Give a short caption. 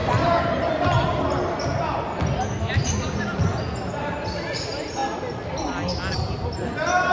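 Basketball being dribbled and bounced on a hardwood gym floor during a game, with voices from players and spectators, all carrying in a large gym.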